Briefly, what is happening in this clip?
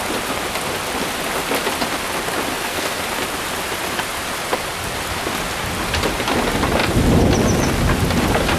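Steady rain of a spring thunderstorm.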